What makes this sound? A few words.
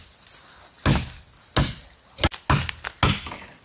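machete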